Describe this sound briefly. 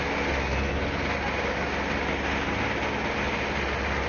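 Mahindra DI tractor's diesel engine running hard at high revs, its pitch shifting a few times as the throttle changes.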